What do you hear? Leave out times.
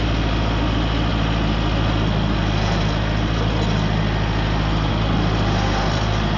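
Kubota M6060 tractor's four-cylinder diesel engine running steadily while the loader works.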